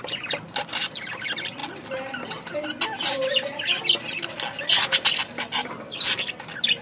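A flock of caged budgerigars chattering: a busy, overlapping mix of short chirps, warbles and harsh calls.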